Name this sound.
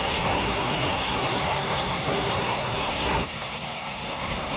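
freight train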